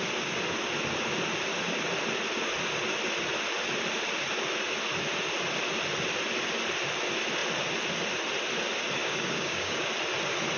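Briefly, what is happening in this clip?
Steady, unchanging hiss of background noise with no other events.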